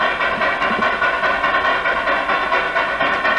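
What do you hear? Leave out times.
HO scale model train running along layout track.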